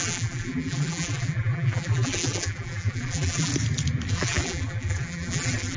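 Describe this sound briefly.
Footsteps crunching and crackling irregularly through dry pine needles and brittle clumps of reindeer lichen, over a steady low rumble.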